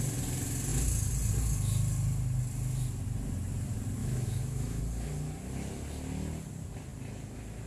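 A motor vehicle's engine running as it passes by on the street, loudest a second or two in and fading away toward the end.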